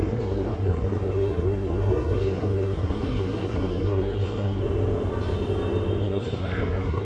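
Steady low hum of room background noise, unchanging throughout.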